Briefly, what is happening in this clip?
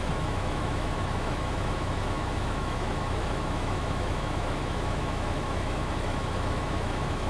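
MAN NG 313 articulated city bus, its diesel engine running steadily, heard from inside the passenger cabin.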